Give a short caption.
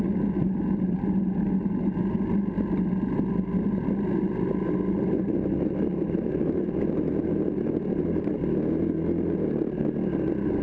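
Benelli TNT 125's single-cylinder four-stroke engine running at a steady, even pitch while the bike is ridden along a rough stony track.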